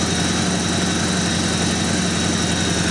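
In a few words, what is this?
truck engine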